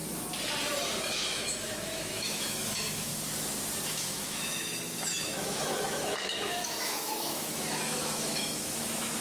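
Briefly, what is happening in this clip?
Steel tubes clanking and clinking against each other and against metal surfaces as they are handled, over a steady machinery hum. The clatter comes in many irregular knocks and rattles, and the background changes abruptly a few times.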